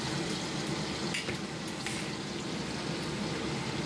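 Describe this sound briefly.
Hot fat and steak juices sizzling steadily in a cast-iron skillet on the burner, just after the steaks have been lifted out, with a few sharp pops and clicks here and there.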